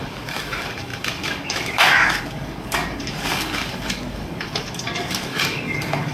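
Hands mixing spice-coated fish pieces in a steel plate: scattered light clicks and scrapes, with one sharp clink against the plate about one and a half seconds in.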